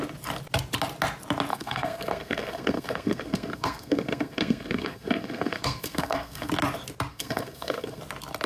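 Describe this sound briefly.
Close-miked crunching and crackling as a person bites and chews a dry, crumbly block of chalk coated in orange chalk powder.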